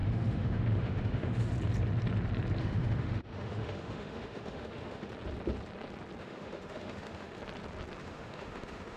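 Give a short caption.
Pasta and vegetables simmering in broth in a stainless frying pan over a gas burner, a dense crackling bubble with a steady low hum underneath.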